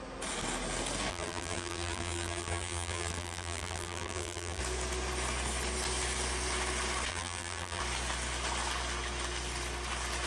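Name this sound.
welding arc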